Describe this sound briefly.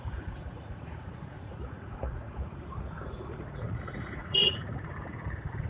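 Road traffic heard from a moving motorbike, a steady rush of engines and tyres.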